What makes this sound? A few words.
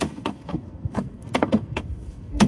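clatter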